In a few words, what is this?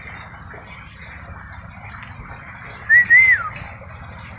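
whistle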